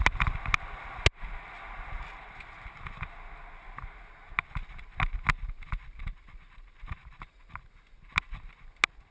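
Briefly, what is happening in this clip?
Mountain bike ridden fast over a dirt singletrack, heard from a camera mounted on the bike or rider: a steady rush of tyre and wind noise, with frequent sharp clicks and clatters as the bike rattles over bumps.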